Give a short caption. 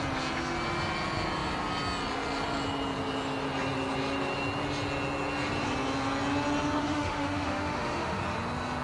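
Nitro (glow-fuel) engine of an Avicraft Panic RC biplane in flight: a steady buzzing drone whose pitch slides down and back up several times as the plane manoeuvres.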